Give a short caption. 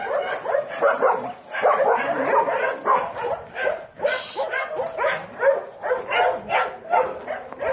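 Dogs barking and yipping at play.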